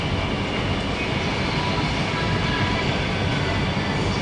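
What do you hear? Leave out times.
Singapore MRT Circle Line train running through the tunnel and pulling into the station behind platform screen doors.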